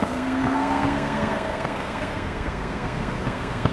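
Street traffic noise from a passing car, its engine tone fading after about a second into a steady hum.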